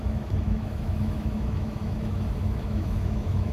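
Tohatsu outboard motor running steadily at idle, a low even hum, with a short click just before the end.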